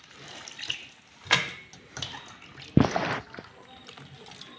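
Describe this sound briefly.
Roselle leaves and okra being washed by hand in a steel pot of water: irregular sloshing and splashing.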